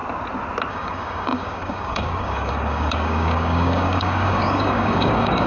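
Street traffic heard from a bicycle: a few sharp clicks in the first half, then a low steady car engine hum from about two seconds in, with road and wind noise on the microphone growing louder toward the end.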